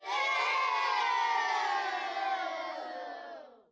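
A crowd cheering, many voices in one long shout that swells quickly and then fades away over about three and a half seconds, sinking slightly in pitch as it dies out.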